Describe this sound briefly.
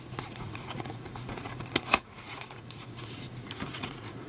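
Plastic shrink wrap being torn and peeled off a trading-card box, crinkling and crackling.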